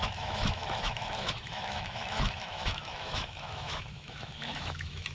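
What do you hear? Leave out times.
Water splashing and gurgling around a fishing kayak, with a few sharp knocks.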